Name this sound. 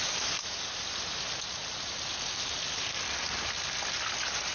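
frying pan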